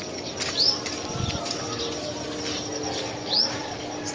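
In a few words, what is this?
birds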